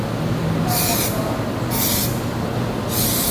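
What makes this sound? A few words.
spray can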